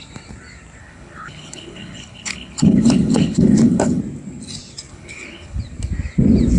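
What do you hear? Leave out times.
A knife scraping and clicking over the charred skin of a fire-singed goat head, with crows cawing in the background.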